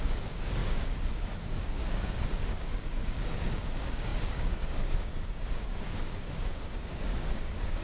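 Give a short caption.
Flood release from Oahe Dam at about 130,000 cfs rushing and churning into white water and spray: a loud, steady wash of water noise with a strong low rumble.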